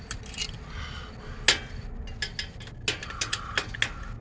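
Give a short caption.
Hand tools working loose the rear axle nut of an adult tricycle: scattered metal clicks and knocks of a wrench on the nut and frame, over a steady low rumble.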